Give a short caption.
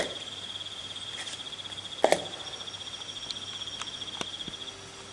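Crickets trilling steadily in a night-forest ambience recording.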